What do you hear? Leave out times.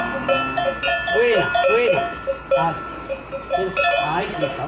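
Cowbells hung from the necks of a yoked pair of cattle, clanking and ringing irregularly as the animals shift about. Short rising-and-falling animal calls come in among the clanks.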